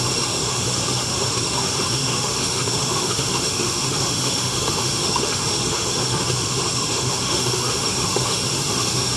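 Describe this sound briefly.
Small electric circulation pump running steadily, with water flowing from a tube and splashing into a small tank. A steady high whine runs over the water noise.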